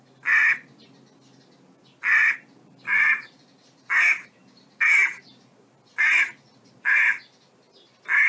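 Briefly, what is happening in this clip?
A duck quacking over and over.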